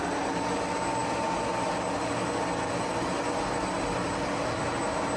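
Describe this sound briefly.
Large Inaxes IKS 8300 R CNC lathe running with its drives powered up: a steady mechanical hum with a faint whine.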